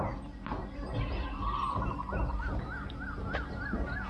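A tennis ball bounced on concrete gives a sharp knock under a second in. About two seconds in, a domestic fowl calls in a quick run of wavering notes, about three a second, for about two seconds.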